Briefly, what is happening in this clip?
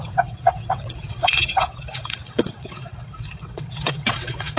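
Scattered scrapes and taps of a mason's trowel working cement mortar in a metal basin, with clicks of thin red clay bricks being stood against a mortar-coated mould.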